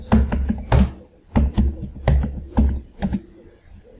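Typing on a computer keyboard: about a dozen quick, irregular keystrokes with a short pause about a second in.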